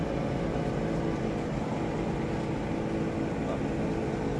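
Engine of a truck-mounted crane running steadily under a low rumble while it hoists a heavy potted bonsai.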